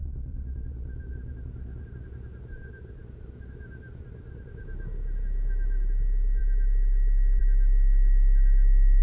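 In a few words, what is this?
drone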